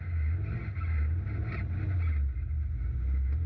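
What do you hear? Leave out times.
Polaris RZR XP Turbo side-by-side's turbocharged twin-cylinder engine, heard from inside the cab while driven hard round a dirt track. The engine note rises and falls over and over as the throttle is opened and lifted, with a few sharp knocks scattered through.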